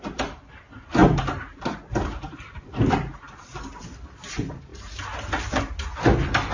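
A cat's claws scrabbling and scraping on a wooden door as it clings and slides down, with bumps against the door. The scraping comes in irregular bursts, loudest about a second in and near the end.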